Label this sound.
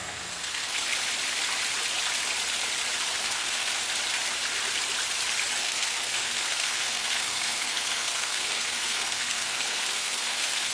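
running water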